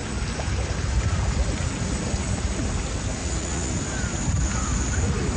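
Outdoor background noise: a steady low rumble with faint, distant voices.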